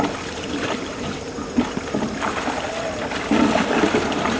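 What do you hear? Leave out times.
Water splashing and dripping as a hoop net is hauled out of the river over the side of an aluminum boat, with a few light knocks.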